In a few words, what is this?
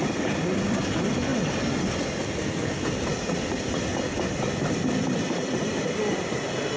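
freight train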